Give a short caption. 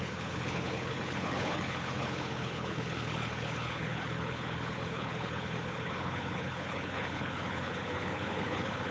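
Sonalika DI-50 RX tractor's diesel engine running steadily as the tractor drives through a flooded, muddy paddy field.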